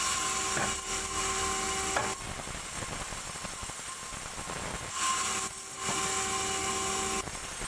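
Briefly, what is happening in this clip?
A large vertical band saw runs and rips a log lengthwise into slabs.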